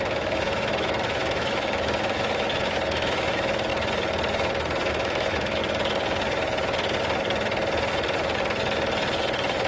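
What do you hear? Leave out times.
Home-movie film projector running.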